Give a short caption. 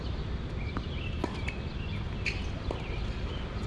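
Tennis ball being hit with rackets and bouncing on the court in a rally.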